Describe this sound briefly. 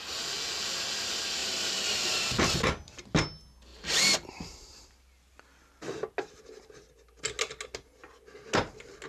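Small metal brackets and screws handled with scattered clicks and scrapes.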